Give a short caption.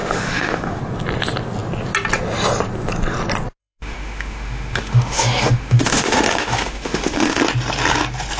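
Close-miked eating sounds: a person biting and chewing jelly sweets, with dense irregular clicks and crunches and wet mouth sounds.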